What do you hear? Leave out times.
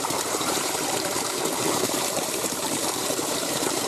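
Small spring meltwater stream running steadily over gravel and stones, a continuous rushing and gurgling of water. A few light clinks come from a rock pick stirring the wet gravel.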